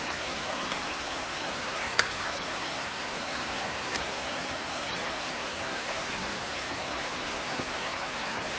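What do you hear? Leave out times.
Steady rush of a small rocky creek flowing.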